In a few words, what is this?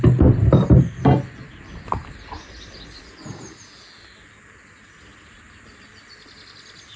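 pouring liquid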